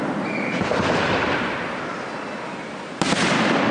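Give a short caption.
Aerial fireworks display.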